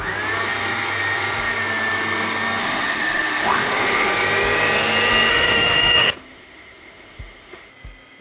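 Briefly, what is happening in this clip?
Breville stand mixer motor running, its beater creaming butter, sugar and vanilla in a steel bowl.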